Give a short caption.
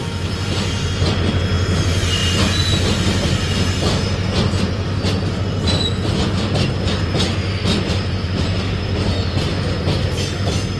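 Tank-container freight train hauled by a WDG-4 diesel locomotive rolling past.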